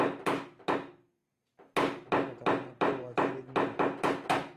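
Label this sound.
hammer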